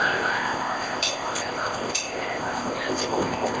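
Busy restaurant dining room: steady background chatter of diners, with cutlery and dishes clinking a few times.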